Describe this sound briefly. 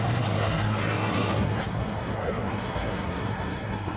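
Steady city street traffic noise.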